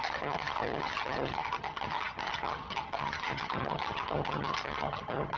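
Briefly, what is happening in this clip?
Hooves of several horses clattering irregularly and densely on stone paving as a mounted party rides past at a walk.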